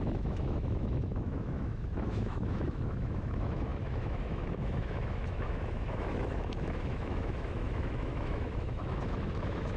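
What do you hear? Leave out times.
Wind buffeting the microphone of a mountain bike descending a rocky dirt trail at speed, over the steady rumble of tyres on loose dirt and stones, with scattered small rattles and knocks from the bike.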